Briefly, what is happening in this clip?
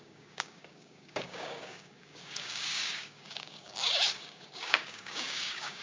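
Backpack zipper being pulled open in a few long swishes, with the nylon bag rustling and a few sharp knocks as things are set down on a table.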